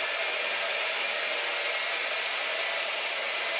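A small vertical bandsaw running steadily with no workpiece on its table, a constant motor-and-blade whir.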